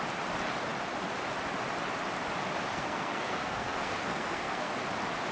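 Wide river running fast over rapids: a steady, even rush of water.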